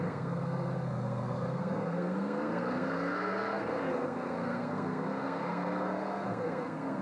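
NASCAR stock car's V8 engine accelerating away from pit road. Its pitch climbs steadily, dips once about three and a half seconds in as the car shifts up, then rises again and settles.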